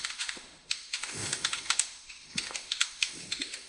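Typing on a computer keyboard: a fast run of keystrokes spelling out a name, with a brief pause about a second in.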